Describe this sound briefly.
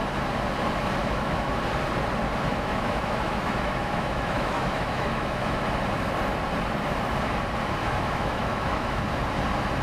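A car ferry's diesel engines and funnel exhaust running steadily while the ship manoeuvres, a loud, even drone with steady hum tones.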